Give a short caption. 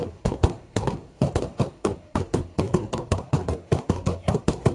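Nunchaku beating on green plastic bins used as drums.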